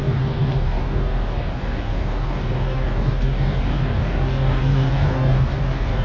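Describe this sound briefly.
Wuppertal Schwebebahn suspension-railway car running around the turning loop in the rain, a steady low rumble with a faint hum that comes and goes: the wet rails keep the turn much quieter than usual. Road traffic runs underneath.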